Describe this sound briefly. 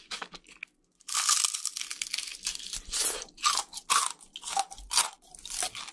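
Close-miked chewing of crunchy fried food: a dense, irregular run of crisp crunches as the batter breaks between the teeth.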